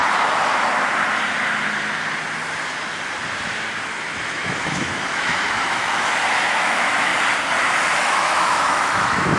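Airbus A340-300's four jet engines heard from across the airfield as a steady, loud rushing noise while the airliner runs at high power on a wet runway. Low rumbling buffets of wind on the microphone come in about halfway through and again near the end.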